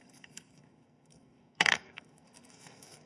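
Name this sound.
object handling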